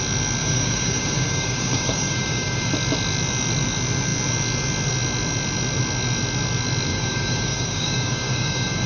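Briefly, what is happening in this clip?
Steady mechanical hum of a small liquid-circulation pump together with the buzz and whine of a tabletop ultrasonic cleaner.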